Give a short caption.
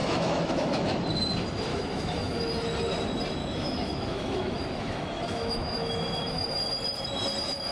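Open steel freight wagons rolling slowly past, their wheels rumbling on the rails and squealing.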